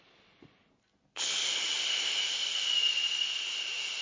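A man breathing out long and hard through his mouth: a loud, steady hiss of breath that starts suddenly about one and a half seconds in and slowly eases. Before it, a quieter breath fades out, and there is a small mouth click. This is the forced exhale of a breathing exercise, done to engage the abdominal muscles.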